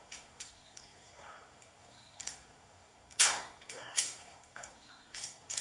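Screwdriver prying and picking at the torn metal casing of an old tine-shaft oil seal in a tiller's tine housing. It makes irregular sharp metal clicks and scrapes, the loudest a little over three seconds in, then a quick cluster near the end.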